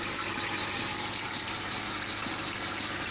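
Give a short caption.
Water from a terrarium's rain system falling in thin streams and splashing steadily onto wet leaves, an even trickle and patter of drops.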